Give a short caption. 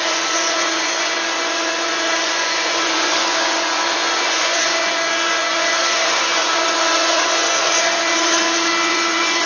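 Hoover Quik Broom S2141 stick vacuum running, a loud, steady whine at one unchanging pitch over a rush of air. It is pushed across hardwood and tile floors, with a few faint clicks along the way.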